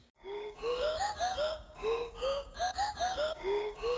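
A short, high-pitched burst of laughter repeated as a loop, each burst a run of rising then falling 'ha-ha' syllables, coming round about every second and a half. It starts about a third of a second in, after a brief silence.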